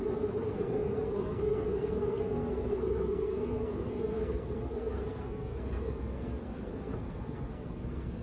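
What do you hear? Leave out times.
Railway station platform noise.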